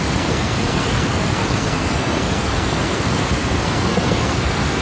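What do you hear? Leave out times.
Steady rushing of a wide, multi-tiered waterfall cascading over rock ledges into white-water rapids.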